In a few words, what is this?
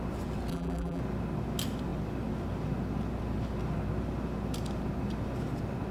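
tubing bender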